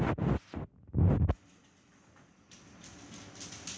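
Thunderstorm: a few loud, sudden claps and rumbles of thunder in the first second and a half. Then a steady hiss of rain builds up near the end.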